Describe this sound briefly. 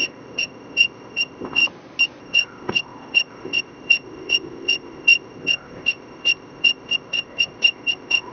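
Aftermarket backup parking sensor's display unit chirping as the van reverses toward a wall.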